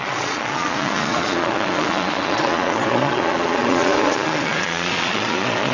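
Engines of vintage FSO-built saloon cars, among them a Polski Fiat 125p, running as they drive past, with the engine pitch rising and falling as they accelerate, loudest about three and a half seconds in.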